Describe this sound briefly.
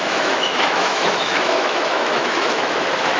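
Caterpillar and Hitachi excavators working a demolition rubble pile: engines running under a constant clatter and scraping of broken concrete and steel.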